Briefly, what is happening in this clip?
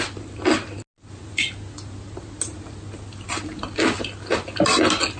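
A person chewing a crisp lettuce-leaf wrap of spicy snail salad close to the microphone. Crunching comes in irregular clusters.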